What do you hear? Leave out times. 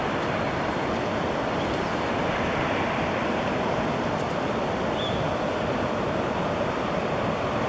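Steady city din of Times Square traffic: an even, unbroken roar with a faint steady hum under it.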